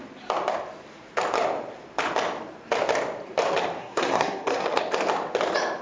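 A group of children on stage makes a run of about ten sharp, hand-made percussive beats, each with a short ring, coming closer and closer together. A voice glides up into a shout right at the end.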